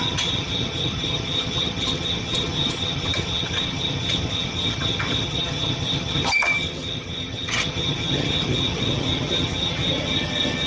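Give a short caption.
A cordless power driver run in four short bursts on the brake caliper's mounting bolts of an ATV front disc brake.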